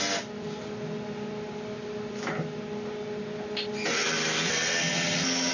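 Cordless drill driving screws into 2x4 framing: a short run right at the start, then a longer run of about two seconds from about three and a half seconds in, with a couple of light clicks in between.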